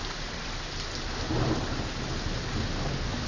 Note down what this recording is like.
Recorded on a roofterrace. Thunder: Rose ringed parakeets and pigeons are eating but eventually they flee the rain that turns into hail a few minutes later. You can also hear the Carillon of the Grote Kerk. Binaural recording.